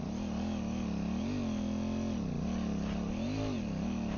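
Royal Enfield Interceptor 650's parallel-twin engine running under way on a rough mountain track, its pitch rising and falling over and over with the throttle.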